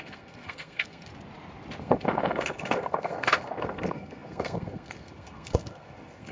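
Small wheels of a Flicker scooter rolling over a concrete driveway, with scattered clicks and rattles from the scooter.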